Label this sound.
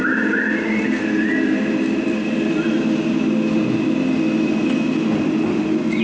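bird calls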